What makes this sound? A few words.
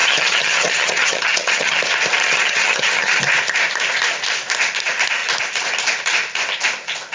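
applause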